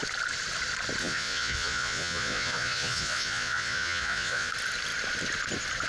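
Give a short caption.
Water sounds of a cedar canoe being paddled: small splashes and drips from the paddle over a steady hiss of water.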